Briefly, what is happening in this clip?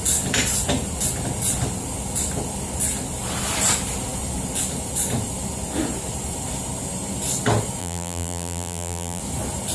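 A 10 mm ratchet wrench clicking as it tightens a rear brake caliper bolt on an ATV hub.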